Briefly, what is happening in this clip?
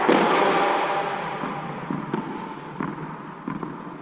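Tennis ball bounced on a clay court several times.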